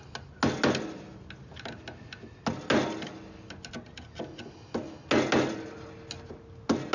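Hammer blows on the steel front steering spindle of a ride-on mower: four pairs of sharp metal knocks about two seconds apart, each knock followed by a short metallic ring.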